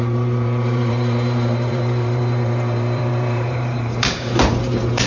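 A tire-style power hammer's motor switches on and runs with a steady hum. About four and a half seconds in, the ram strikes a steel pistol lockbox frozen in a block of ice three times, about half a second apart.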